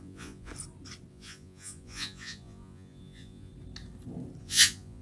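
Soldering iron's knurled metal retaining nut being twisted loose by hand from its plastic handle: a run of light clicks, about four a second, that stop about halfway. Near the end come two brief, louder scuffs.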